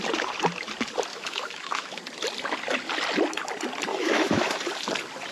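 A hooked rainbow trout thrashing at the surface, making an irregular run of wet splashes as it is played in toward the bank.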